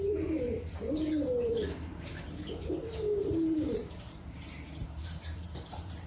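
Domestic pigeon cooing: a run of low, wavering coos that rise and fall in pitch and stop about three and a half seconds in. Faint light splashing follows from a gull bathing in a basin of water.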